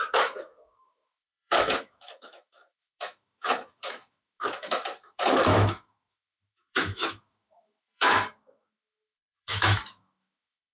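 Hard plastic knocks and clicks, about a dozen separate ones, as a 3D-printed battery adapter is handled and pushed into the plastic battery socket of a Black & Decker 18 V strimmer. The loudest, a dull thunk, comes about five seconds in.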